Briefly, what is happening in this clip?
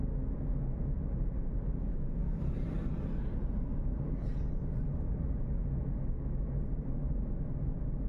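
Steady low engine and road rumble from inside a vehicle moving along a paved road, with a low hum.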